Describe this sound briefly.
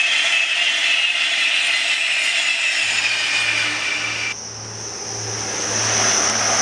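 High-speed trains passing at speed on electrified main line: the rush of wheels on rail and air from InterCity 225 sets (Class 91 locomotive and Mk4 coaches), in several cut-together passes.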